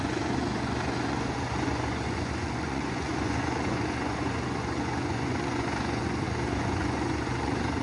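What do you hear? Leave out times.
Helicopter on a helipad with its turbines running and rotors turning at ground idle: a steady, unchanging engine and rotor drone.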